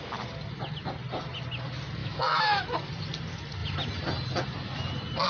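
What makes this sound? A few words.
goose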